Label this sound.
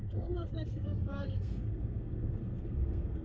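dog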